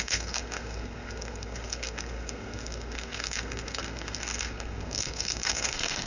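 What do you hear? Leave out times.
Clear cellophane shrink-wrap being torn and peeled off a deck of tarot cards: a run of sharp crackles and crinkles.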